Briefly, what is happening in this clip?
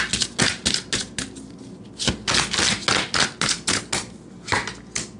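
A deck of tarot cards being shuffled hand to hand, overhand. It makes quick runs of papery flicks and taps in several bursts.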